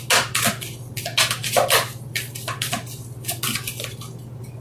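A deck of reading cards being shuffled by hand: a faint, irregular run of soft card flicks and taps that thins out towards the end.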